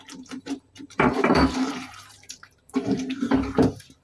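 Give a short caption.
Wooden spatula stirring paneer cubes into thick tomato gravy in a kadhai.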